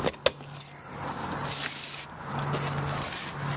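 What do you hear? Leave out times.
Fabric skin of a folding kayak rubbing and scraping as it is pulled on over the aluminium frame.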